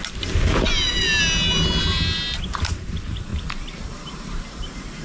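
A fishing reel whirring with a thin, falling whine for about two seconds, typical of line running off the spool during a cast. A sharp knock comes just before it and a sharp click at its end.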